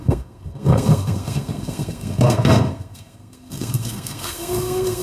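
Dishes clattering and clinking while being washed by hand at a sink, the loudest clinks about two seconds in; then a softer steady hiss of a sponge scrubbing a plate.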